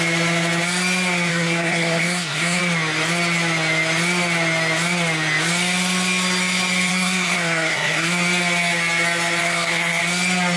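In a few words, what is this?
orbital sander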